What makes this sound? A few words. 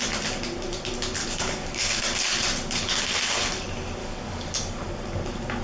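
candy wrapper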